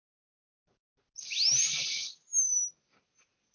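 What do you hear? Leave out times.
High-speed air-turbine dental handpiece whining at a high pitch in several short runs as it cuts the front teeth. Its pitch sags and recovers while the bur works and glides down as each run stops. One start comes with a burst of spray hiss.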